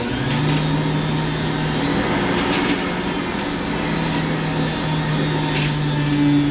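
Bullet Express centrifugal juicer's electric motor running steadily at speed, with a few brief ticks.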